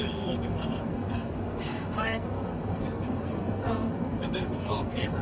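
Steady low rumble of a car's engine and road noise heard from inside the cabin, with snatches of voices over it.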